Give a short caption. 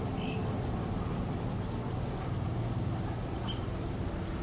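A woodpecker drumming on a dead tree trunk.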